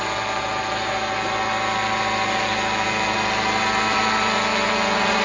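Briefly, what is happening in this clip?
Small unmanned crop-spraying helicopter's engine and rotor running in flight, a steady drone of many tones.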